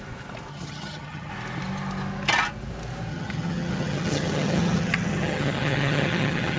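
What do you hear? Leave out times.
Engine and tyre noise inside a moving car, the engine note rising and falling as it drives.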